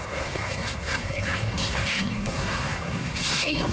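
A puppy whimpering, with a short high whine near the end.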